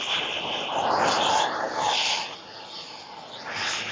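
Handheld propane torch running, a rushing hiss that swells and eases as the flame is swept over the carved wood to scorch its surface.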